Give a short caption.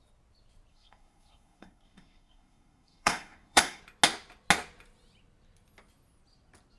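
Sharp hammer taps on the loosened shaft bolts at the bottom of a RockShox Pike fork's lower legs.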